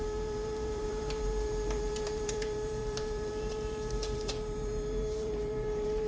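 Canon DR-F120 document scanner feeding a sheet through its automatic document feeder and scanning it: a steady motor whine with a few faint clicks, stopping at the very end. The feeder is now picking up the page since the broken paper-sensor part was replaced.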